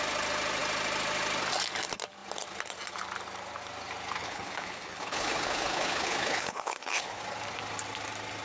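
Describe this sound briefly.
A car's tyre crushing plastic toy trucks: a few sharp cracks and crunches of breaking plastic over the car's engine running.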